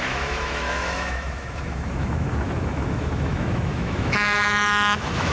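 Heavy, low road-traffic rumble of a car, then a car horn sounds once, steady, for about a second, a little past three and a half seconds in.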